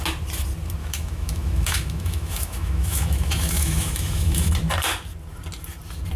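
A small pocket-knife blade scraping and slitting along the edge of a cardboard blister-pack card, with a few sharp clicks and a stretch of scratchy rasping as it cuts.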